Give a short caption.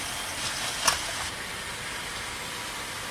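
Hornby OO gauge Class N2 model tank locomotives running on the layout with their trains: a steady running hum and rumble of wheels on the rails, with a few short clicks.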